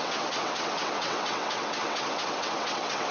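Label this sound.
handgun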